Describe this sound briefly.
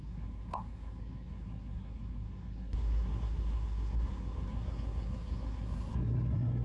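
Steady low rumble in several short clips that start and stop abruptly.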